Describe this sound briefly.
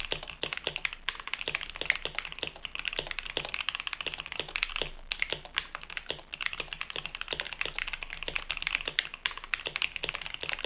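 Fast typing on two 65% mechanical keyboards at once, a KBD67 Lite and a D65 with linear switches: a dense stream of key clacks.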